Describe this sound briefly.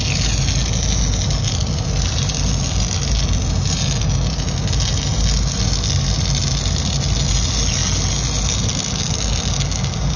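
Foamy slime being handled, with a steady spray-like hiss throughout.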